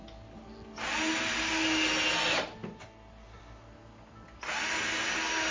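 Cordless drill/driver driving screws through a plastic corner brace into the cabinet. It runs in two bursts of just under two seconds each: the motor whine rises quickly as it spins up, holds steady, then cuts off abruptly.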